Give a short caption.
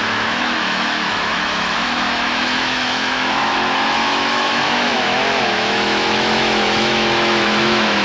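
Multi-engine Modified-class pulling tractor running flat out down the track, a steady loud engine roar.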